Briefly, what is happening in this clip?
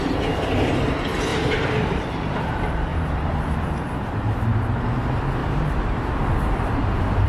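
City street traffic: a steady rumble and hum of vehicles running along the street.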